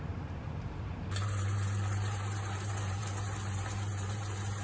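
Slices of luncheon meat sizzling in a pan of sugary marinade, starting suddenly about a second in, over a steady low hum.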